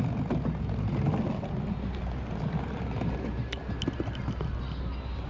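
Small plastic skateboard wheels of a penny board rolling over wooden boardwalk planks: a steady low rumble broken by irregular clicks as the wheels cross the plank joints.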